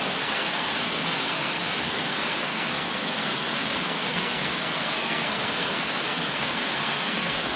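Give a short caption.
Minoo Falls, a tall waterfall, pouring into its plunge pool: a steady, even rush of falling water, bright and hissy, with little deep rumble.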